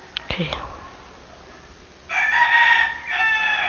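A fowl crowing once in the background: a drawn-out call in two parts, starting a little after two seconds in, the second part falling away at its end. A couple of faint clicks come in the first second.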